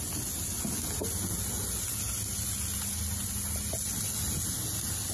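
Bone-in ribeye steaks sizzling on a hot gas grill's grates: a steady hiss with a few faint pops.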